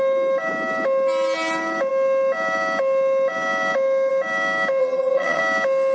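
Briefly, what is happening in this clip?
Indonesian railway level-crossing alarm sounding its standard fast two-tone warning, two pitches alternating rapidly and evenly: the barriers are down for an approaching train.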